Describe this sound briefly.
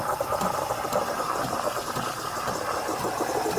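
Steam wand of a DeLonghi Magnifica S espresso machine frothing milk in a mug: a steady hiss with small recurring pops, its pitch falling slowly as the milk heats and foams.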